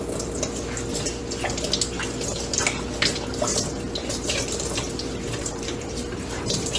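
Kitchen faucet running, its stream splashing unevenly over hands rinsing a foam filter in a stainless steel sink. A faint steady hum sits underneath.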